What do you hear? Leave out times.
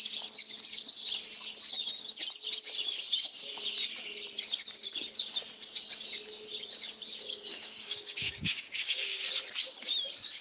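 Many small birds chirping and twittering continuously, with chickens clucking now and then.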